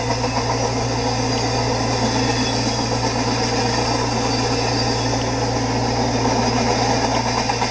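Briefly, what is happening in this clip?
Double-stack intermodal container cars of a freight train rolling past, a steady noise of steel wheels running on the rails.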